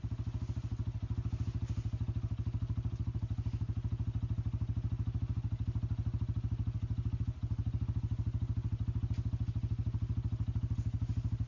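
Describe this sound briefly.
CFMoto CForce 500 ATV's single-cylinder engine idling steadily close by, with faint clinks and knocks as a tow strap is wrapped around a log.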